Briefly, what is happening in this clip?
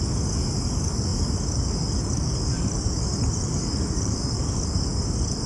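Steady chorus of insects, a constant high-pitched buzz, over a steady low rumble.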